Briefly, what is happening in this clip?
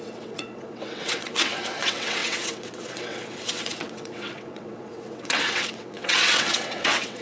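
A plastic spatula scrapes and scoops roasted Brussels sprouts off a foil-lined baking sheet, with irregular scraping and foil crinkling.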